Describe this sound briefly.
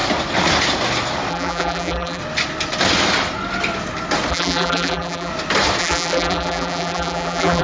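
Automated side-loader garbage truck with a natural-gas engine running slowly.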